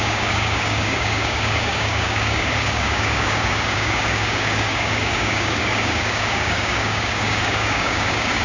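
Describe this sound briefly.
Steady low drone of an inland cargo ship's diesel engine as the vessel passes on the river, over an even rushing hiss.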